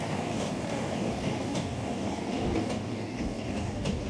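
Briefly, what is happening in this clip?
Tractor and large square baler working through straw: a steady engine hum under a dense mechanical rattle, with scattered sharp clicks from the baler.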